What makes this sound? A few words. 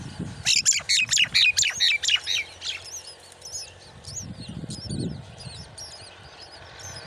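bird chicks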